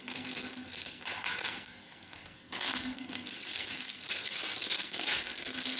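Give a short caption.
Black plastic bubble-wrap packaging being crumpled and handled.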